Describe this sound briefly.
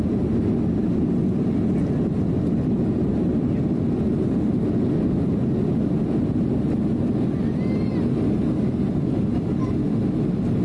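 Steady cabin noise of a jet airliner in its climb after take-off: a constant low rumble of engines and rushing air, heard from inside the cabin.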